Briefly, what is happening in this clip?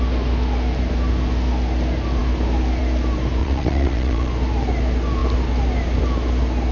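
Steady low rumble and hum of harbour machinery or idling engines.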